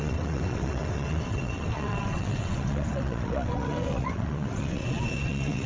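Outdoor street ambience: a steady low rumble of traffic noise, with faint voices of people nearby now and then.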